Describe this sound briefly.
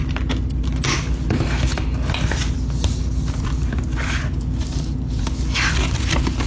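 Handling a clear plastic Blu-ray case and its paper booklet: scattered clicks and knocks of the case.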